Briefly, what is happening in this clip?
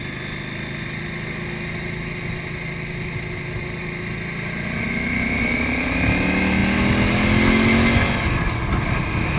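KTM 950 Super Enduro's V-twin engine running steadily at cruising speed.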